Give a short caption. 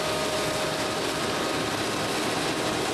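Nexat combine harvester running steadily while harvesting canola: a continuous machine drone with steady whining tones.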